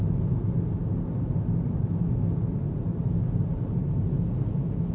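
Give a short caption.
Steady low rumble of a car's tyres and engine cruising at expressway speed, heard inside the cabin, with a few faint ticks.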